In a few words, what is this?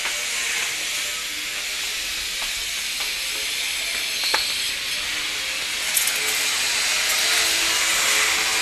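hiss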